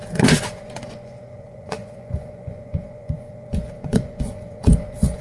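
A deck of tarot cards being shuffled by hand: one sharp snap of the cards less than half a second in, then a few scattered soft clicks and thumps as the cards are handled and pulled.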